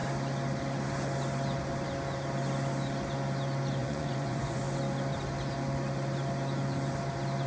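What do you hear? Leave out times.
A steady mechanical hum from a running motor, even throughout, with many broiler chicks peeping faintly over it.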